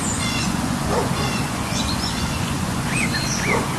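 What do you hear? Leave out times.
Small birds chirping in many short, high calls scattered through the whole stretch, over a steady background hiss that comes partly from the camera's automatic gain control. A faint low hum sits beneath.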